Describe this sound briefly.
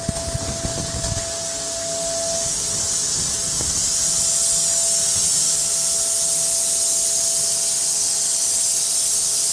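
DATRON Neo CNC milling machine cutting a shank on its rotary fourth axis.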